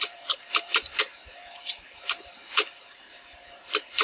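Computer keyboard keys clicking as a terminal command is typed: about eight keystrokes in an uneven rhythm, with a short pause a little over a second in.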